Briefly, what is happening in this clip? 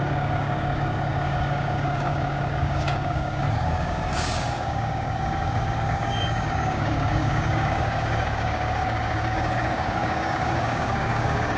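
Heavy diesel truck engine running with a steady drone.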